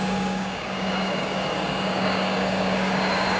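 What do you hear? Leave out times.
Business jet turbofan engines, including a Cessna Citation XLS+, running at taxi and runway power in a series of spliced clips. A steady engine hum and hiss carries a whine, and the loudness jumps at each cut.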